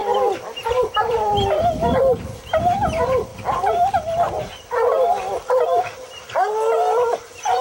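A pack of Walker hounds baying together at a treed mountain lion, many long overlapping bawls and bays in a continuous chorus. A low rumble on the microphone runs under them for a few seconds near the start.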